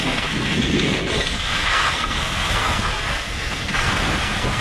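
Wind buffeting the phone's microphone: a loud, steady rush with a heavy low rumble.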